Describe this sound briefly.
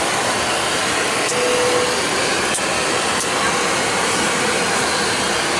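Steady rushing air noise on the flight deck of a Boeing 737-800 parked at the gate, from its air-conditioning and cooling fans, even and unbroken throughout.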